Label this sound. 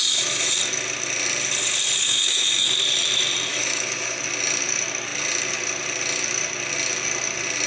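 wood lathe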